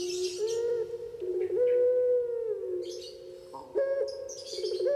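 Puter pelung dove (Streptopelia risoria) singing its long, drawn-out coo: held low notes that step up and down in pitch, with rolling, warbling stretches between them, in two long phrases, the second starting a little past the middle.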